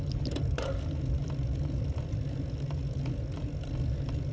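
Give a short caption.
Steady low rumble of wind and road vibration on a bicycle-mounted camera riding over cracked asphalt.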